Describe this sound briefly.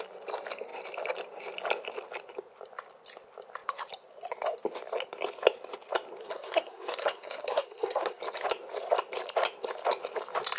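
Close-miked eating sounds.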